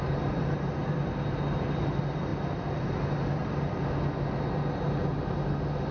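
Steady cabin noise over the wing of an Airbus A321-211 during descent: its CFM56-5B turbofan engines droning with a steady low hum under the rush of airflow.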